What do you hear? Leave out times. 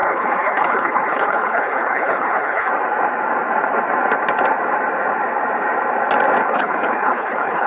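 Sony ICF-2001D shortwave receiver tuned to 3375 kHz AM in narrow synchronous mode, giving steady muffled hiss with frequent crackles of static. A weak AM broadcast signal from Radio Municipal is barely discernible in the noise.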